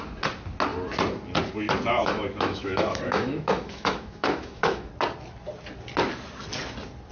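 A hammer striking steadily, about three blows a second, which stops shortly before the end.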